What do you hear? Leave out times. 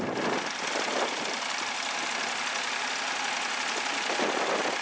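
Vintage International tractor engine running under load while ploughing.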